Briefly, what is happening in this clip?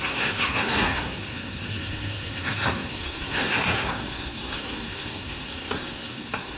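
Cauliflower rice, carrots and kimchi sizzling steadily in a frying pan.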